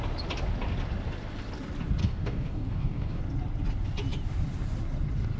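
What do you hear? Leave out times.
Steady low rumble of a vehicle in motion, with scattered knocks and rattles over it.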